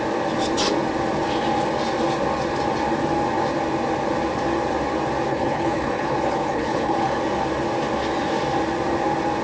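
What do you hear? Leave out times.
Steady hum of room machinery, made of several constant tones at an even level.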